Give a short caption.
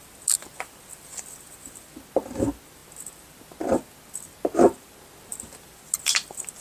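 Stabilo Woodies crayons handled in one hand, knocking and clicking against each other in short, separate taps.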